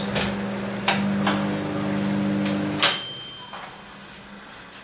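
A steady electrical hum from a kitchen appliance, with a few light clicks, which cuts off about three seconds in with a loud click and a short high beep.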